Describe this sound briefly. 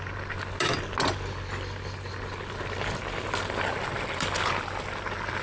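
A pot of goat offal, carrots and onion stewing in milk, sizzling and bubbling over the heat. A metal spoon clinks and scrapes against the aluminium pot with short sharp knocks as the stew is stirred. A steady low hum runs underneath.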